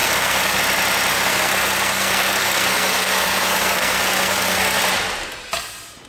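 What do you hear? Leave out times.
Ford Edge V6 engine running steadily just after starting, with a new spark plug and ignition coil fitted; it runs fine with no misfire.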